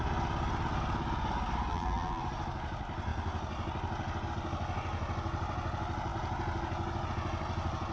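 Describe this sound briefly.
Single-cylinder diesel engine of a two-wheel walking tractor (power tiller) running steadily under load as it hauls a trailer piled with straw.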